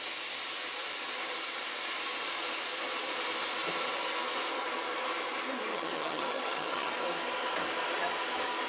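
Steam escaping from the Kitson 0-6-0T tank engine with a loud, steady hiss that comes on suddenly as a valve on the footplate is opened.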